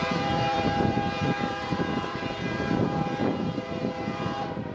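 A distant approaching freight train's lead-locomotive air horn sounding one long chord of several steady notes, cutting off near the end, over a low rumble of wind.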